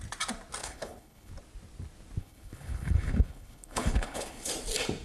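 Handling noises while measuring and marking a laminate plank: a tape measure's metal blade rattling as it is pulled out and let back, with scattered knocks, a low thump and scrapes from hands and a pencil on the plank and subfloor.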